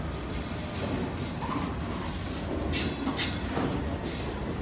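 Loaded EWS bogie hopper wagons of a heavy freight train rolling past at a platform: a steady rumble of steel wheels on rail with a high hiss on top, and a couple of sharp knocks about three seconds in as wheels cross rail joints.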